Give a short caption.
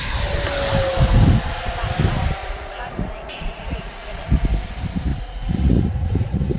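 Electric ducted-fan whine of a 90 mm radio-controlled F-22 model jet in flight.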